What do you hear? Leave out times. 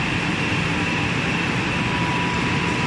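Steady running noise of aluminium extrusion plant machinery and conveyors.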